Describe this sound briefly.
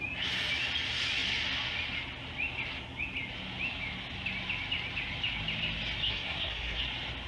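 A bird chirping repeatedly in quick short high notes, over a low steady hum.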